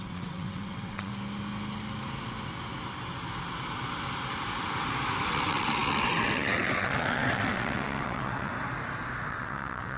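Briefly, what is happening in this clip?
A car passing on the road beside the track.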